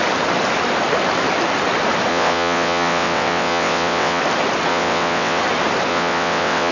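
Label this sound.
river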